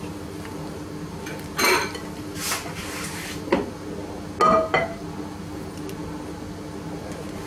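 Half a dozen clinks and knocks of a spatula and a small saucepan against a glass mixing bowl, each ringing briefly, the loudest about four and a half seconds in, while whipped cream is folded into a mixture.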